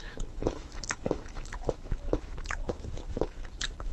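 Wet mouth sounds of eating soft milk-rice kheer by hand, close to a clip-on microphone: irregular smacks and clicks of chewing, a few each second.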